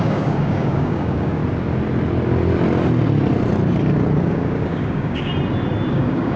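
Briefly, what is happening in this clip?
Fairly heavy city street traffic: a steady rumble of car and motorbike engines and tyres.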